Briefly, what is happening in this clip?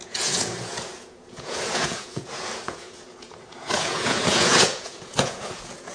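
Utility knife slicing through packing tape on a cardboard shipping box: several zipping strokes of the blade along the tape.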